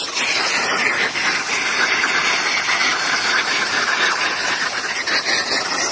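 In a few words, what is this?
rushing water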